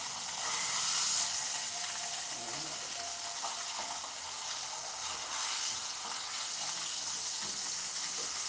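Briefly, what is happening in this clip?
Pork chops frying in oil in a skillet: a steady sizzle, with a few light clicks as a fork turns them.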